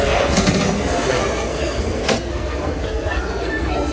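Indistinct voices in the background over a steady low rumble, with one sharp click a little past halfway.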